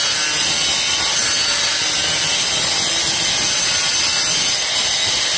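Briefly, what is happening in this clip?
Angle grinder with a 125 mm Bosch Expert diamond metal-cutting disc, motor whining steadily.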